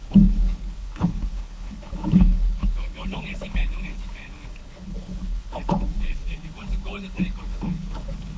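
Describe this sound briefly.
Water slapping against a small boat's hull.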